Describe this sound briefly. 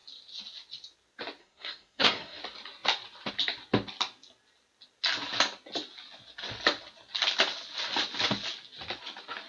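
Foil-wrapped SP Authentic hockey card packs crinkling and rustling as they are handled, pulled from their cardboard boxes and stacked, in irregular bursts with short pauses.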